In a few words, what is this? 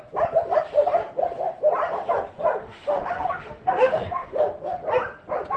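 dog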